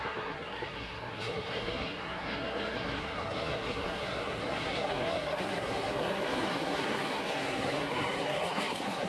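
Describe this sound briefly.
Class 66 diesel-hauled freight train passing close by, its wagons rolling over the rail joints with a clickety-clack.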